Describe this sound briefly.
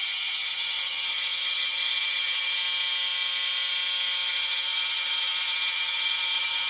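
Milling machine spindle spinning a 36-grit bowl grinding disc as it surfaces a metal block: a steady high-pitched machine whine with a grinding hiss.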